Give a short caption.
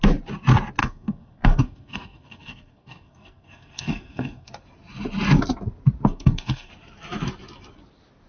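Cardboard shipping box being handled and opened by hand: irregular scraping, rustling and knocking against the cardboard.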